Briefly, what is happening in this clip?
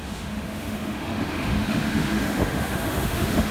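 Illinois Central and CN diesel locomotives passing close by, engines running with a steady low drone under the rumble of wheels on the rails.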